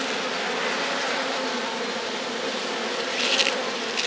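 Honeybees buzzing around an open hive, the massed wingbeats of many bees making one steady hum.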